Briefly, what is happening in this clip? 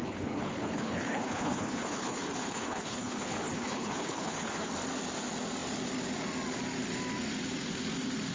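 Racing go-kart engines running steadily and loudly.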